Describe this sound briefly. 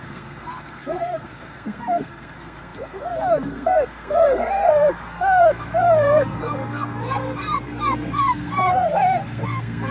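Several young puppies whimpering and squeaking, many short high cries one after another.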